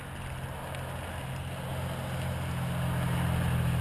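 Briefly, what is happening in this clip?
Ride noise from a bicycle-mounted camera on a gravel trail: tyre rumble and wind.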